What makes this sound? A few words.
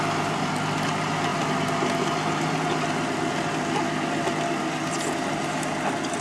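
tractor engine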